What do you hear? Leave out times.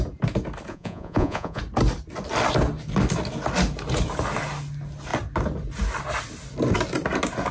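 Cardboard box being opened and unpacked by hand: flaps handled and paper packing pulled out, giving a run of irregular rustles, scrapes and knocks.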